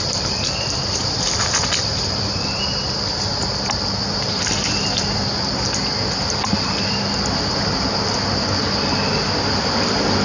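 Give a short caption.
Steady high-pitched drone of an insect chorus, crickets or cicadas.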